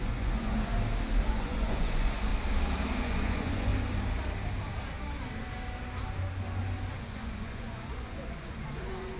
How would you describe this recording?
In front of the restaurant, Traffic Sound, Binaural recordings, Zoom H6+ Soundman OKM II